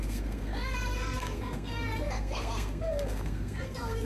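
Children's high-pitched voices calling and shouting in the background, loudest about a second in, over a steady low street rumble.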